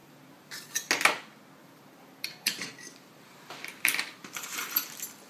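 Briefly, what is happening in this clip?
Small metal parts of a knife sharpener clicking and clinking as they are handled on a tabletop.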